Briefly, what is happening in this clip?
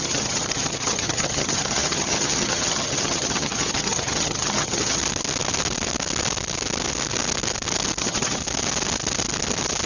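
Wind rushing over a helmet-mounted microphone on a moving 2019 Suzuki V-Strom 650, with the bike's 645 cc V-twin engine running underneath.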